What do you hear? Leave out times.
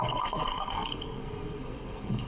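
Liquid pouring into a glass in two spells.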